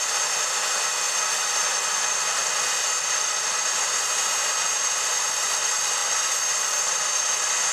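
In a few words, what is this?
jet engine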